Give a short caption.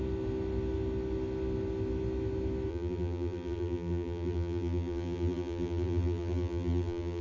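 Cabin noise inside a Boeing 757-300 climbing after takeoff: the engines' steady drone, a strong even hum over a low rumble, unchanging throughout.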